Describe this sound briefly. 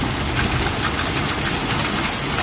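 Steady rain falling on a puddle and wet concrete pavement: many small drop hits over an even hiss.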